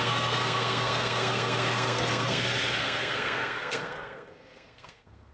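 Metal lathe running while an 8.7 mm drill bit bores into an aluminum workpiece, a steady machine hum with a higher cutting tone. The cutting tone stops about two seconds in, and the machine noise fades away after a click about three and a half seconds in.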